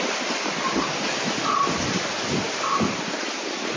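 A bird giving a short call about once a second, over faint rustling of leaves and plants.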